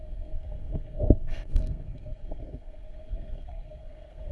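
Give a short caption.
Underwater river sound heard through a waterproof camera housing: a low, muffled rumble of moving water with a steady hum and scattered sharp clicks and knocks.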